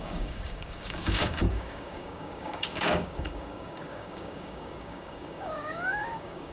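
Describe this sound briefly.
Rustling and a few sharp knocks as an interior door is handled and opened.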